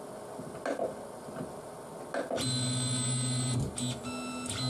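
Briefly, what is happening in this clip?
3D printer stepper motors on A4988 drivers moving the axes. First a few short clicking jerks.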